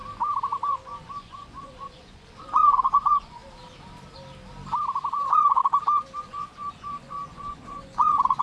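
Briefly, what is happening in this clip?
Zebra dove (perkutut) singing.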